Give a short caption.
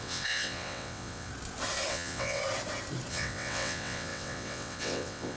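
Spatula scraping and tapping on a nonstick frying pan as vegetable nuggets are lifted out, over a light sizzle from the pan.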